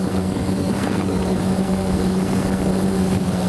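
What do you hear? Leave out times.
Multirotor drone's electric motors and propellers humming steadily, heard from the camera riding on the drone, with wind rushing over the microphone.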